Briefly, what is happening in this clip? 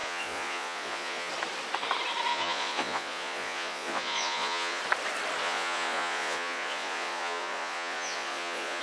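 Steady rush of river water flowing below, with short bird calls and chirps coming and going over it.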